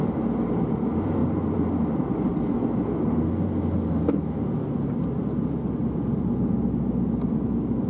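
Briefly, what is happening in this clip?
2001 Mazda MX-5's 1.8-litre four-cylinder with a Jetex Fortex sport exhaust, heard from inside the car on the move over steady road noise.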